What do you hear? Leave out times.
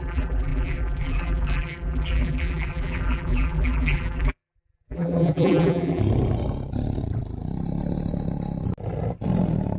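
A run of separate animal calls cut one after another.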